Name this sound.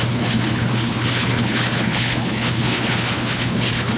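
cotton stuffing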